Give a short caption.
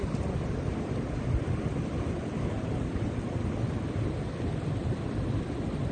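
Steady rushing of a rocky mountain creek, water running over and between boulders.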